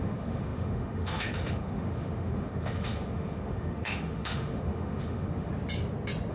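Metal cooking utensils and pots clinking against a wok and pressure cooker on a stove, a handful of separate sharp clinks, the loudest about four seconds in, over a steady low hum.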